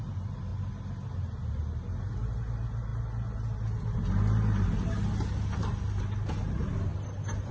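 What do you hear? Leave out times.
Heavy earthmoving machine's diesel engine running.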